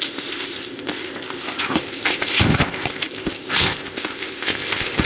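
Clear cellophane shrink-wrap being torn and crinkled off a cardboard trading-card hobby box, in scattered crackles with a couple of sharper ones past the middle.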